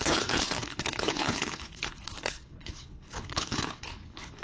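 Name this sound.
cellophane wrapper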